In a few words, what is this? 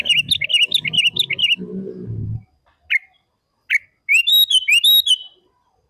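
bulbul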